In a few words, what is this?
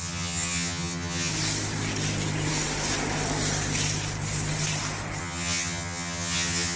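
vehicle engine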